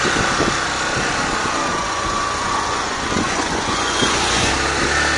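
Motorcycle engine running steadily as the bike climbs a steep dirt road, while a small hatchback car passes close alongside.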